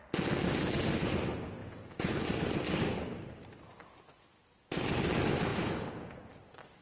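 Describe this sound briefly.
Category 2 consumer fireworks bursting into crackling stars.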